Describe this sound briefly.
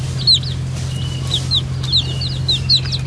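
A flock of baby chicks peeping without pause: many short, high, downward-slurred peeps overlapping one another.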